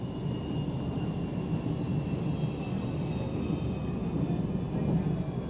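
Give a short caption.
Interior of a CSR Zhuzhou "AMY" light rail train running: a steady rumble of wheels on the track under a high electric whine from the drive that falls slowly in pitch.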